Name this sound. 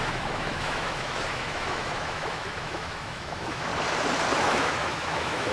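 waves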